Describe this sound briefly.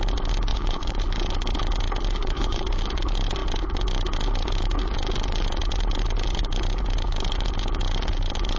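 Loud, steady wind rush on the microphone of a handlebar-mounted camera moving along a gravel track, heaviest in the low rumble, with the ride's rolling noise under it.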